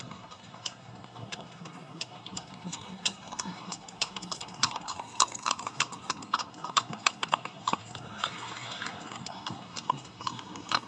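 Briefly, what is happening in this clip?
Horse hooves clopping on paving at a walk.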